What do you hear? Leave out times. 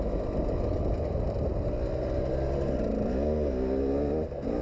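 KTM EXC two-stroke dirt bike engine being ridden hard, its pitch rising and falling over and over as the throttle is opened and closed.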